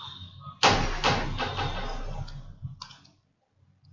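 Stylus writing on a pen tablet: a sudden loud burst of scraping and clicking about a second in, lasting about two and a half seconds, then it goes quiet.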